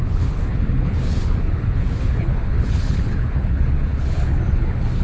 XinXi Park, Taipei City - Children and the elderly
In the park, Children and the elderly, Environmental sounds, Traffic Sound
Please turn up the volume a little
Binaural recordings, Sony PCM D100 + Soundman OKM II